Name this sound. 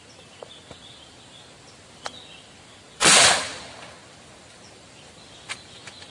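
air rifle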